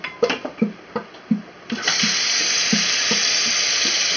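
A kitchen tap is turned on about halfway through. A steady stream of water runs into a stainless steel bowl of soaked white beans, filling it with fresh soaking water. Under it, soft low thumps repeat about three times a second throughout.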